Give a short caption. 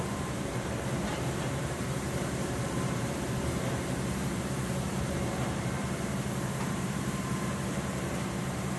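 Kuhn Primor 3560 straw bedder running steadily off the tractor, its chopping rotor and fan blowing straw out of the spout, over the tractor's engine.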